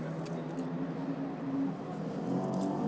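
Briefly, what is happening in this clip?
Coins clinking as they are tipped out of a leather purse into a hand and counted.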